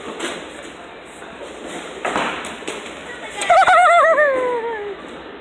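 Bowling-alley din, with a short thud about two seconds in as a bowling ball is let go onto the lane, then a loud wavering cry falling in pitch from a person's voice.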